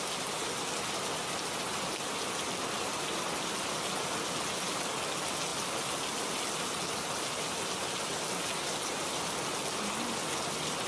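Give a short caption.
Steady rain falling, an even unbroken hiss of drops.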